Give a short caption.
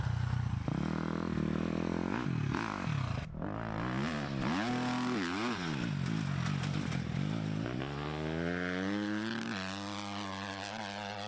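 A KTM four-stroke motocross bike's engine revving up and falling back again and again as it is ridden hard around a dirt track, with abrupt cuts between takes.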